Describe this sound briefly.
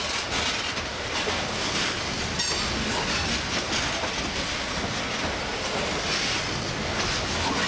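Covered hopper grain cars of a freight train rolling past close by: a steady rumble of steel wheels on rail with rapid clicking over rail joints, and brief high wheel squeals now and then.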